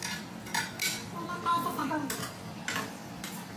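Metal turner and ladle scraping and clinking against a wok while stirring julienned vegetables in sauce: irregular clacks, the sharpest about a second in.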